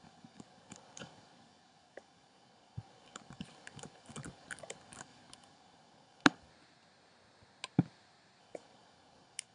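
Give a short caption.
Computer keyboard keys tapped one by one at an uneven pace, with pauses between.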